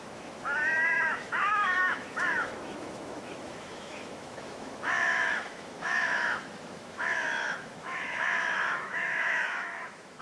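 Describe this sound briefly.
Crow-family bird cawing over a steady background hiss: three harsh calls in quick succession.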